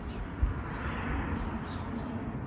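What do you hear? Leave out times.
Garden birds chirping in short rising and falling calls, several times, over a low rumble with occasional dull thumps.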